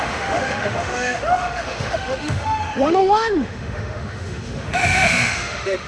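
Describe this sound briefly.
Basketball game in a large, echoing gym: a ball dribbling and bouncing on the hardwood court, sneakers squeaking in quick short glides, and players, coaches and spectators calling out.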